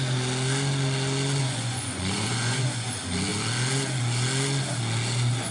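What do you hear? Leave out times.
Semi-truck diesel engine revving hard during a burnout, its pitch rising and falling several times.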